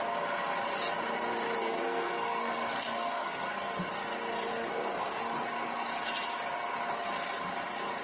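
Wood lathe running while a hand-held turning chisel cuts a spinning teak table leg: a steady scraping hiss of the tool on the wood over the electric motor's hum.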